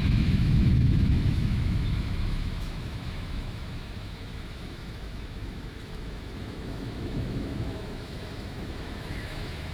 Rende 2nd Rd., Bade Dist., Taoyuan City - Thunderstorms
This month is almost thunderstorms every afternoon, birds sound, Thunderstorms, Traffic sound